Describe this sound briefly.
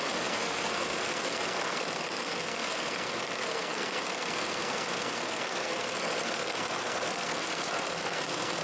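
Feiya multi-needle computerized embroidery machine stitching, a steady, fast mechanical clatter of needle strokes.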